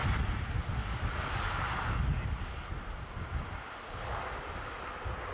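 Boeing 787-10 jet airliner's GE GEnx engines during the landing rollout: a loud, steady jet rush over a deep rumble, loudest in the first two seconds and easing a little after about three.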